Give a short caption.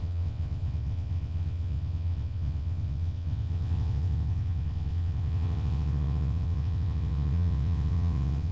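Harley-Davidson Sportster Forty-Eight's V-twin running through a Two Brothers Racing 2-into-1 exhaust: a steady, loud, low exhaust note.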